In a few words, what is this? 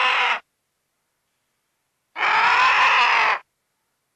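animal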